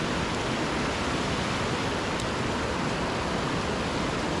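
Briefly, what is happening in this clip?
Fast-flowing headwater mountain stream: a steady, loud rush of water.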